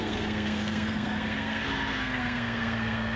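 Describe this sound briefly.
Grooming snowmobiles running steadily as they tow their drags across the snow.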